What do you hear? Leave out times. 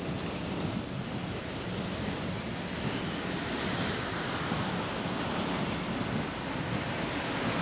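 Steady wind rush and road noise heard while riding a bicycle along a city street.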